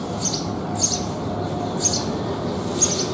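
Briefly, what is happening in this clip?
Male house sparrow chirping.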